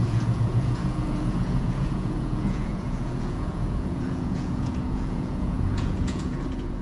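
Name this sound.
vehicle engine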